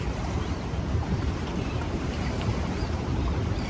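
Steady, low rushing noise of wind and water at the waterside, with faint short high chirps now and then.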